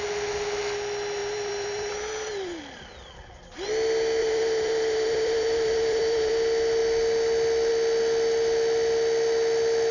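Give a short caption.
Hurst Jaws of Life hydraulic spreader running, its motor-driven pump giving a steady whine.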